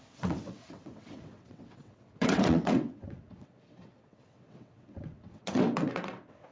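Toys dropped into a cardboard box, making hollow thuds: a small one just under half a second in, the loudest about two and a half seconds in, and a clatter of several quick knocks about five and a half seconds in.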